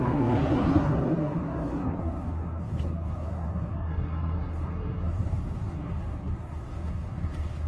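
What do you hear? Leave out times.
A motor vehicle engine running steadily.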